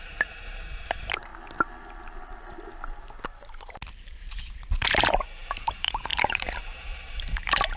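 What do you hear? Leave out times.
Muffled sound from a camera held under the water: water sloshing and gurgling against it over a steady hum.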